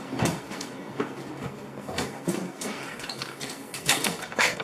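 Footsteps and scuffs of people walking out through a doorway and across a yard, with irregular knocks and clicks scattered through.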